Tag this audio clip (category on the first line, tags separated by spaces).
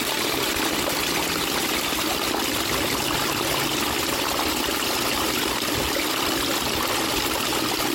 Sound effects > Natural elements and explosions
loop Phone-recording rapid rapids rushing water